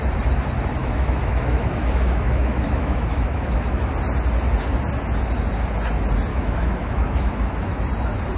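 Summer insects chirring: a steady high buzz with short, high-pitched pulses repeating a few times a second, over a steady low rumble.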